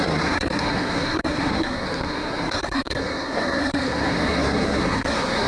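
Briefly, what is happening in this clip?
Johnson 90 hp outboard motor running with the boat under way.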